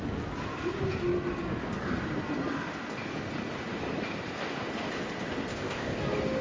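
Electric commuter train running in over station points, its wheels clicking over rail joints and switches, with a faint motor whine that shifts in pitch.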